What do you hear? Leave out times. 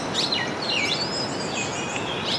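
Many small birds chirping, with short, quick calls, over a steady rushing noise.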